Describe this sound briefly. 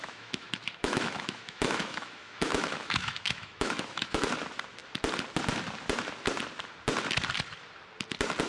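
Fireworks display.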